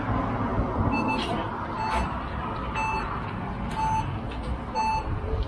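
Orienteering start clock beeping a countdown to the next start minute: five short, identical beeps about a second apart, over steady background noise.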